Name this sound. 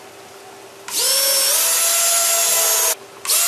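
cordless drill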